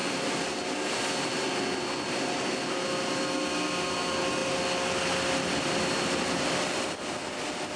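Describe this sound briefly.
Steady machinery drone from an anchor-handling vessel's deck machinery as the remote-controlled Triplex multi-deck handler works.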